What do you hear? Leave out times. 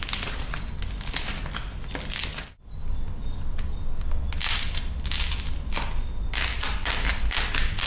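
Dried plaster clay shell cracking and crunching as hands squeeze and crush it: a dense run of quick, dry, irregular cracks.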